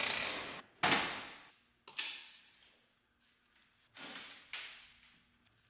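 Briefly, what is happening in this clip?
A string of short scrapes, knocks and clicks from hand work.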